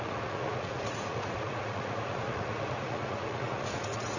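Steady low hum in a workshop. Near the end a steel tape measure blade is pulled out with a brief rattling hiss.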